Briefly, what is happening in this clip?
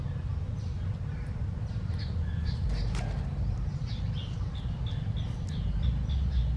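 Small birds chirping in quick runs of short, high calls over a steady low rumble.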